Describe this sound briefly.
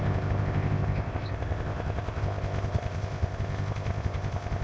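Ursus C-335 tractor's two-cylinder diesel engine running steadily with an even, pulsing beat while pulling a disc harrow through stubble.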